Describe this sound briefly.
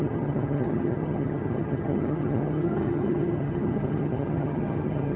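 Jet airliner cabin noise in flight: a steady rush of engines and airflow heard inside the cabin, with a few faint steady high whining tones over it.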